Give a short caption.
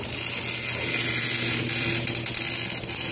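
Steel fabrication shop tool noise: scattered metallic clicks and clatter over a steady background noise.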